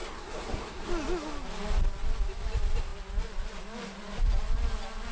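Quadcopter drone hovering close by, its propellers whining with the pitch wavering up and down as the motors work against strong wind. Gusts of wind rumble on the microphone underneath.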